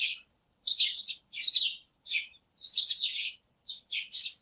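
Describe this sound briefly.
Small birds chirping.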